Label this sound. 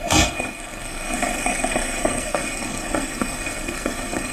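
fidget spinner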